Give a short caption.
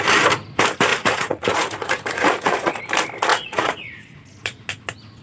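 Thin clear plastic blister tray crinkling and crackling as it is handled and action figures are pressed and pulled from their moulded slots.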